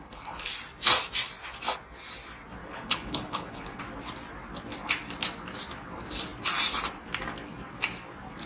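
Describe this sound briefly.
Close-miked eating of crispy fried chicken: irregular crunches and crackles of the fried skin under bites, mixed with wet chewing.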